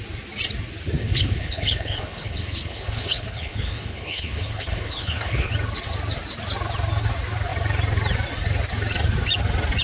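Red-whiskered bulbul nestlings begging with a rapid, irregular series of short, high, thin chirps, some sliding down in pitch, over a steady low rumble.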